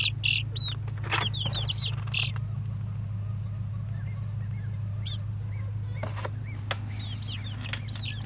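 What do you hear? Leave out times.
Young chickens peeping over and over in quick runs of short, falling chirps, with scattered sharp clicks and knocks and a steady low hum underneath.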